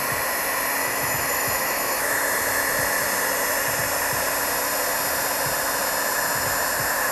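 Electric heat gun blowing hot air steadily, shrinking heat-shrink tubing over the motor phase wires.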